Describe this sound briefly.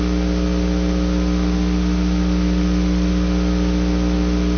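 Steady electrical mains hum: a low drone of several even tones over a soft hiss, unchanging, as on a blank stretch of video tape with no programme sound.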